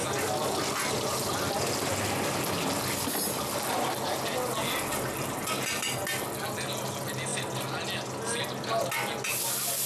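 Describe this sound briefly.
Food stir-frying in a large wok, sizzling, with the metal ladle clinking and scraping against the pan many times.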